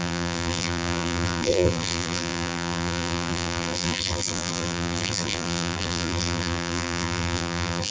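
Cardboard 2x2 coin holders with clear plastic windows rustling and clicking against each other and the fingers as they are shuffled in the hands: a few short crinkles, the loudest about one and a half seconds in.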